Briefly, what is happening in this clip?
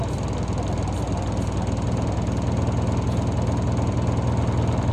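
Route bus's diesel engine idling with a steady low rumble.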